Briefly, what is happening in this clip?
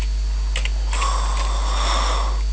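A person's breath close to the microphone: a long soft intake.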